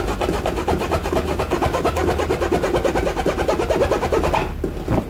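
A microfiber cloth rubbed briskly back and forth over a comb, charging it with static. The strokes come fast and even, about six a second, and stop about four and a half seconds in.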